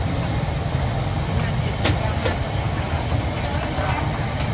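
Busy street ambience: a steady low engine rumble of nearby traffic under indistinct background voices, with a couple of sharp clicks about two seconds in.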